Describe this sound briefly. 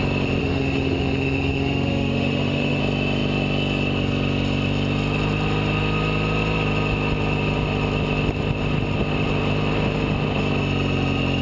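Triumph Thruxton's parallel-twin engine running steadily while riding.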